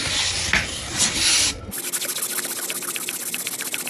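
2000-grit wet sandpaper, damp with WD-40, rubbed back and forth by hand on a chrome motorcycle fork tube to smooth out rust pitting. A scraping hiss with a sharp click under a second in, then from about two seconds in a fast, even rhythm of short strokes.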